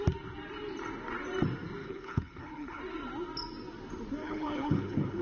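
Basketball bouncing on a sports hall floor: a few single bounces, then a quick run of bounces near the end as a player dribbles at the free-throw line before a shot. Indistinct voices of players and spectators underneath.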